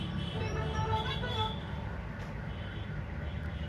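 Background traffic noise: a steady low rumble, with pitched horn-like tones over the first second and a half or so that then fade.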